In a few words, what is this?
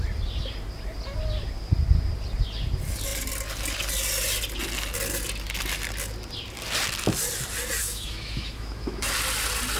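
running water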